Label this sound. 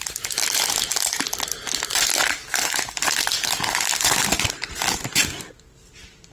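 pack wrapper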